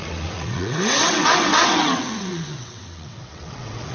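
Lamborghini Gallardo Superleggera's V10 revved from idle. About a second in the revs climb sharply, peak twice in quick succession, then fall back to a steady idle.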